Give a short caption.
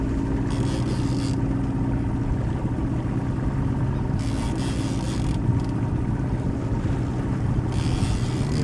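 Boat's outboard motor running steadily at low speed, a constant hum.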